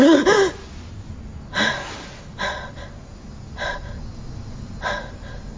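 A woman gasps sharply with a short voiced cry, then breathes hard in ragged breaths about once a second. A single sharp click comes near the end.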